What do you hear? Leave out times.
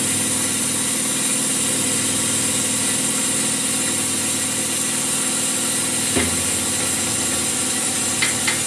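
A 10 HP grain grinder (cattle-feed and wheat mill) running steadily under load as wheat grain feeds from its hopper into the grinding chamber, with a constant machine hum.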